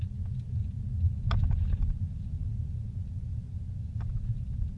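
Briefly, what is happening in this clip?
Inside-the-cabin rumble of a vehicle driving slowly on an unpaved dirt road: a steady low rumble of engine and tyres.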